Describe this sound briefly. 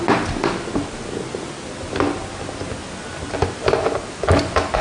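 Hard plastic clicks and knocks from a toy train locomotive being handled and fiddled with, irregular and sharp.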